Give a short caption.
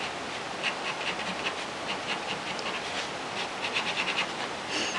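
Pen scratching on sketchbook paper in clusters of quick short strokes, as when hatching.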